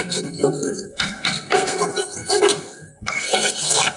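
Chalk writing on a blackboard: scratchy strokes punctuated by sharp taps as the chalk strikes the board, then a longer, steadier scrape near the end.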